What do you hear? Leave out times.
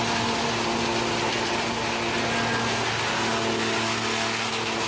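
Belt-driven wood sawdust machine, powered by an electric motor, running steadily while grinding wood into sawdust. It makes a loud hum with several steady tones under a continuous rushing noise, with a few faint knocks now and then.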